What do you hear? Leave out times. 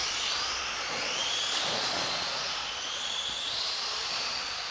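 Several Tamiya TT-01 electric RC touring cars racing. Their electric motors give a high whine that rises and falls in pitch as the cars accelerate and slow for the corners.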